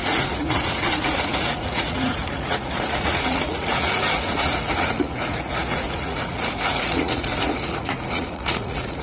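Close rustling, crinkling and scraping of hands working modelling clay near the microphone, with many small clicks and scrapes throughout.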